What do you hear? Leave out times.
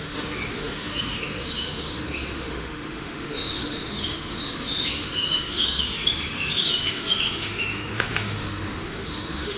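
Small songbirds singing and chirping continuously, many quick overlapping phrases, over faint outdoor background noise.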